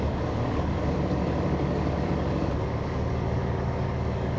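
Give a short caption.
Fire engine's diesel engine running.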